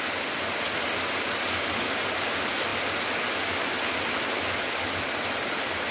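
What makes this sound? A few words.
rain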